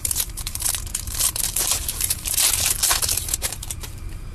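Foil trading-card pack wrapper being torn open and crinkled by hand: a dense run of crackling for about four seconds that then dies away.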